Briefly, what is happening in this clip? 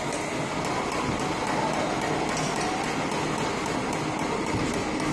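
Small, quick metallic ticks and scrapes of a pointed hand scribing tool working the surface of a perforated brass plate.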